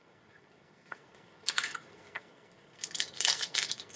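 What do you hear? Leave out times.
Foil wrapper of a trading-card pack crinkling and tearing as the pack is opened.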